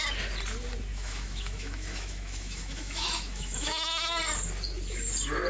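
A sheep bleats once about four seconds in, a single wavering call, with a shorter call near the end over faint barn background.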